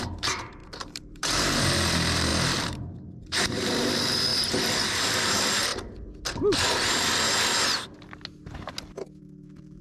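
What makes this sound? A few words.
power drill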